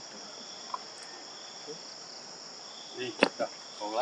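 A chorus of insects keeps up a steady, high-pitched drone. Near the end there is a sharp click and a brief voice.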